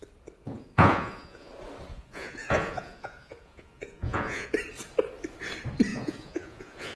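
Several sharp bangs with long fading, echoing tails: the loudest about a second in, more near three and four seconds in.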